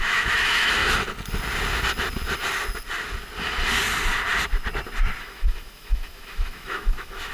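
Trek Rumblefish Pro full-suspension mountain bike rolling over a rooty dirt singletrack: irregular low thumps as the bike jolts over bumps, louder and more frequent in the second half, over a steady hiss of tyre and wind noise.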